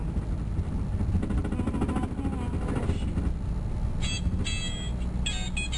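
A car driving, heard from inside the cabin as a steady low rumble of engine and road noise. From a little past halfway in, short bursts of high, bright tones come and go over the rumble.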